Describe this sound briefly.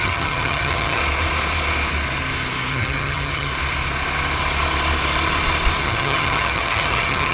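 Sport ATV's engine running steadily as it rides a dirt trail, heard through an on-board camera with a low rumble on the microphone.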